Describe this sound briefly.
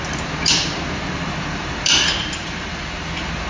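Metal tools and parts being handled.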